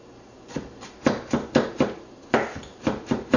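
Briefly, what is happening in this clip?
Kitchen knife chopping garlic cloves on a cutting board.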